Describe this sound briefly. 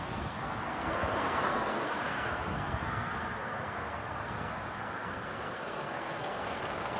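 Twin-turbo Cummins diesel engine in a lifted Dodge Ram pickup running as the truck drives, a steady rumble that grows gradually louder.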